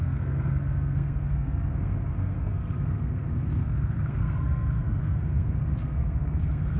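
Minibus engine and road noise heard inside the cabin while driving: a steady low rumble, with faint voices over it.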